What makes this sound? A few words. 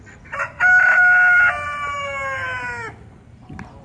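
rooster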